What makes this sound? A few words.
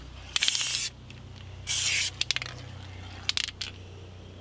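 spray paint can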